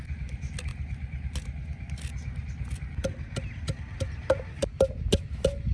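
Wooden pestle pounding green chillies in a wooden mortar to make chilli paste. A few scattered knocks come first; then, about two and a half seconds in, the pounding settles into a steady run of knocks about three a second that grows louder.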